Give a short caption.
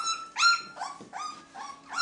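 Two-week-old Leonberger puppies squealing.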